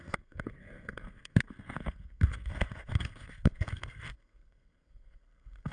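Camera handling noise: fingers rubbing and knocking on the camera body right by its microphone, a dense run of scrapes and knocks for about four and a half seconds, then another short burst near the end.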